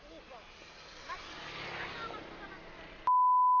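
A steady 1 kHz bleep tone, about half a second long, comes in near the end and replaces all other sound: a censor bleep edited over a word. Before it there is faint outdoor traffic noise.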